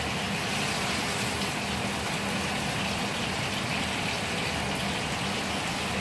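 Salmon pieces sizzling steadily in hot oil in a wok, over a constant low hum.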